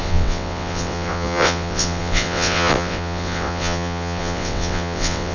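A few light metallic clicks and clinks of tongs on the grill grate as chicken wings go onto a charcoal kettle grill, over a steady low hum.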